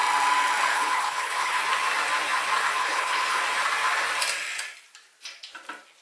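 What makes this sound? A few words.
stand mixer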